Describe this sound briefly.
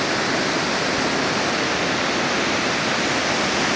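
Waterfall cascading down a rocky creek bed: a steady, unbroken rush of falling water.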